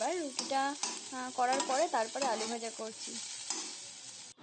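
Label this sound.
frying food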